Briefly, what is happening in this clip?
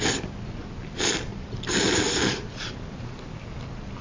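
A person slurping ramen noodles.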